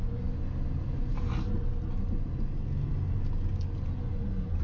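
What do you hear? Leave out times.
Mercedes Sprinter 6x6 van's engine running steadily under load in low range as it pushes through deep snow, a low drone heard from inside the cab.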